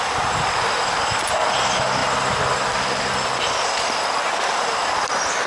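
Insects trilling steadily at a high pitch, with soft footsteps and a single sharp click about four and a half seconds in.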